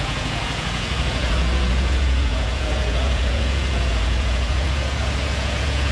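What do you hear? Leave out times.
An engine idling steadily, with a constant low hum.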